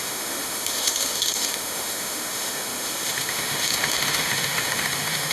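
Roborovski dwarf hamsters scurrying over sand and scattered seed husks: faint scattered light ticks and clicks, then a denser run of scratchy pattering in the second half.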